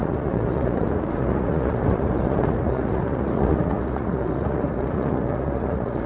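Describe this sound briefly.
Steady rushing wind noise on a handlebar-mounted action camera's microphone as a bicycle rolls along an asphalt path, with a faint steady hum underneath.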